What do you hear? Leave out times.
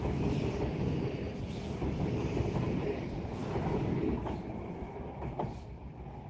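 Electric commuter train passing close by: wheels rumbling and clacking over the rail joints with some squeal of wheels on the rails.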